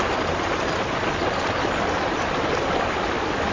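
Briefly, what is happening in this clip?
Steady running water, an even, unbroken rush and trickle.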